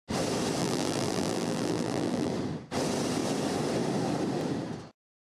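Hot air balloon's propane burner firing in two long blasts of loud, even rushing noise, broken by a brief dip about two and a half seconds in and cutting off abruptly.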